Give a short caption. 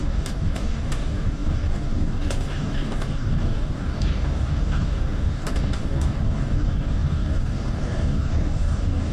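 Steady low rumble of engine and tyre noise heard from inside a moving road vehicle, with scattered light clicks and rattles.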